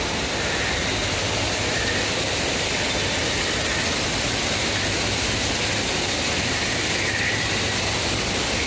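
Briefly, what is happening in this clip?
Steady rushing noise, even from low to high pitch.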